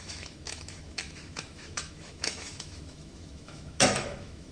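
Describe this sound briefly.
Scissors snipping through folded paper in short, irregular cuts, with the paper rustling as it is turned.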